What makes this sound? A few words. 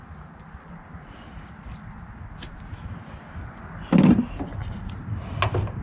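hand tools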